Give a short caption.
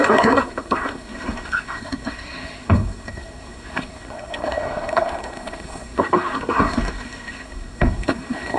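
Beer spurting and splashing into a pint glass through the tube of a homemade hand-pumped beer engine, in about five separate spurts, one per pump stroke, with a few sharp knocks between them.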